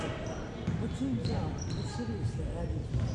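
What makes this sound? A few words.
basketball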